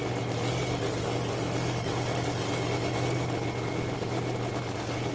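Engine idling steadily, with a thin, steady high-pitched whine over its low hum.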